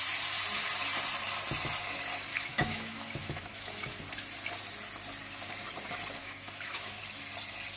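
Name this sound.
deep frying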